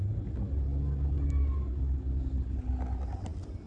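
A motor vehicle's engine running close by, a steady low hum that eases off slightly near the end.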